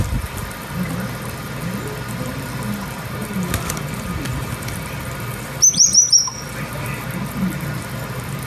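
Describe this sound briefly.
Shower spray running steadily onto a wet Congo African grey parrot.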